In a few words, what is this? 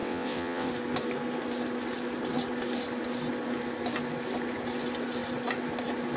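spoon and strainer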